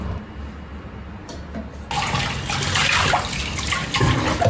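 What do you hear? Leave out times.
Tap water running into a stainless steel sink while a steel utensil is rinsed, with a few clanks of metal against the sink.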